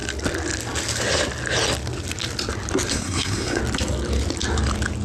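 Close-miked eating: biting into and chewing saucy hot chicken wings, with the crinkle of disposable plastic gloves and scattered sharp clicks.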